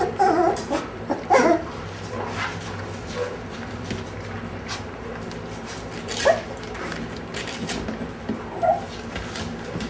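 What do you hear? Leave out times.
Five-week-old Brittany puppies whining and yipping while playing.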